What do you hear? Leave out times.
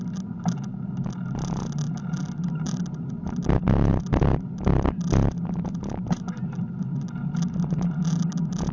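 Riding a bicycle on an asphalt path, recorded from the bike: a steady rush of wind and tyre noise with frequent irregular rattles and knocks from the bike and camera mount over bumps.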